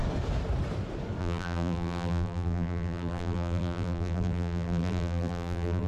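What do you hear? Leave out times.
A passenger boat's motor running as the boat moves off, with water churning beside the hull and wind buffeting the microphone in a steady low rumble.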